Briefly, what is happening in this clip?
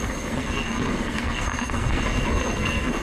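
Mountain bike rolling steadily down a dirt singletrack: tyres crunching over dirt and small rocks, and the bike's chain and frame rattling, with wind buffeting the helmet-camera microphone. A faint steady high whine runs through it.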